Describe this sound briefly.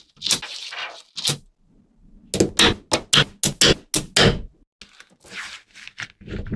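Small magnetic balls clicking together as slabs of them snap onto a block.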